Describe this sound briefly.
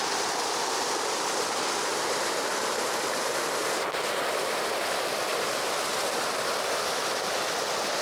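River water rushing over rock ledges in shallow, foaming rapids: a steady hiss of churning water.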